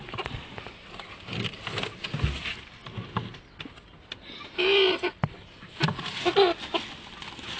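Hen clucking in short calls several times, loudest about halfway through, as she is handled and set down on a clutch of eggs to brood, with light knocks and scuffs in the wooden nest box.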